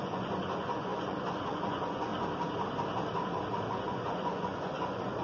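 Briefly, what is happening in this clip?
Steady mechanical hum and low rumble, unbroken throughout, with a faint steady whine near the top.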